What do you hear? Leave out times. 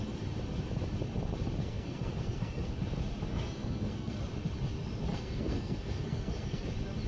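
Indian Railways passenger train running through a station, heard from an open coach window: a steady running noise of steel wheels on the rails.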